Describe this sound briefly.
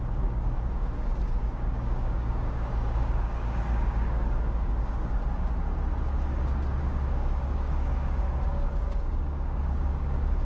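Steady low engine drone and tyre and road noise inside the cab of an Iveco Daily van driving along at an even pace.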